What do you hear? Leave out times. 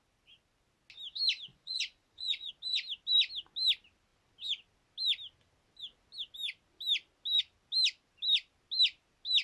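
Baby domestic chicks peeping.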